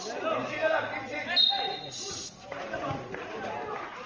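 Voices of spectators and players around a basketball game, with a basketball bouncing on the concrete court and a brief high-pitched tone a little before the middle.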